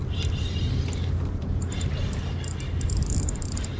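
Fishing reel being cranked to bring in a freshly hooked fish, with quick high clicking from about two seconds in, over a steady low rumble.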